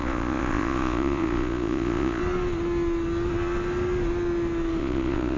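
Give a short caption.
Honda CBR600RR inline-four sport bike engine running at highway speed from the rider's seat, its pitch slowly climbing as it pulls.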